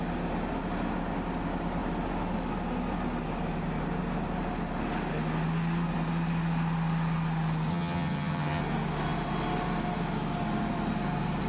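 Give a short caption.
Heavy diesel engines of mining machinery running: a PC2000 mining excavator loading mud into a haul truck.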